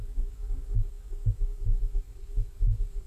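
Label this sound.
microphone mount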